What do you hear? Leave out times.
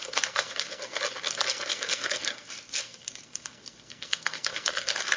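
Stiff paper inner pouch of instant pudding mix crinkling in rapid dense crackles as it is shaken and squeezed empty into a steel bowl of milk.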